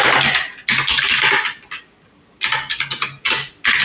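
Typing on a computer keyboard: quick runs of keystrokes, with a pause of about half a second a little after two seconds in.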